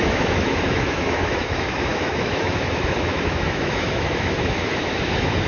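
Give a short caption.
Ocean surf breaking on a beach: a steady rushing wash of waves.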